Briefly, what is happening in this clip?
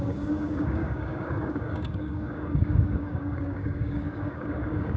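A motor vehicle humming steadily, with a low rumble of wind on the microphone while riding.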